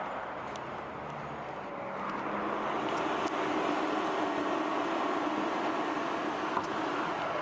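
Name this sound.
traffic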